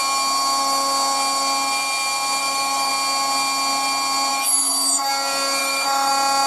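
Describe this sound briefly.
DIY CNC router spindle milling slots in aluminium plate with an end mill: a steady high whine mixed with cutting noise.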